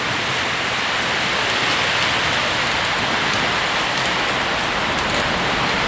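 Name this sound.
noise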